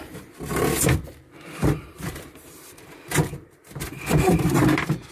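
Hands handling and knocking against the wooden cabinet panel and wiring behind an RV's switch panel: a few separate knocks, then a busier run of knocking and scraping near the end.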